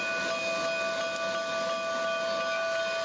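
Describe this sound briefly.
Durango & Silverton steam locomotive No. 473 venting steam with a steady hiss.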